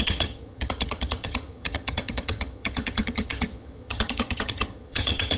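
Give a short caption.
Large stabilized keys on a GK61 keyboard with Gateron Optical Yellow switches in a plastic case being pressed in short bursts of clacks, with pauses between them.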